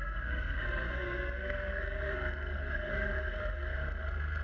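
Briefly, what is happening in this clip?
Yamaha YXZ1000R side-by-side's three-cylinder engine running under way on a dirt trail, heard from inside the cab.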